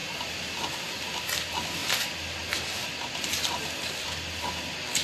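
CNC router's spiral end mill cutting a slot in veneered chipboard: a faint steady hum with scattered small crackles and scratches as the bit chews through the board, and a few louder cracks.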